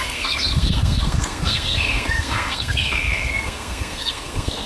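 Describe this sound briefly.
Wild birds chirping and twittering, many short calls scattered throughout.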